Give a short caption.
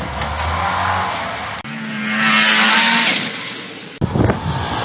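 Snowmobile engines running and revving across several short cuts.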